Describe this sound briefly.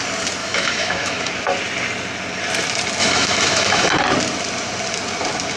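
A sauce-dipped corn tortilla sizzling steadily in shallow oil in a nonstick frying pan. A few sharp clicks come from metal tongs handling it.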